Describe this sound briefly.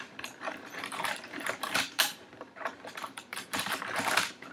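A mostly 3D-printed plastic mechanical computer clattering as it is worked by hand: irregular clusters of quick plastic clicks and clacks.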